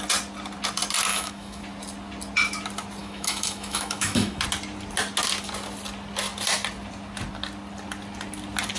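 Irregular clicks and knocks of hard plastic as a cordless knife sharpener and its battery pack are handled and checked for a loose battery fit. A steady low hum runs underneath.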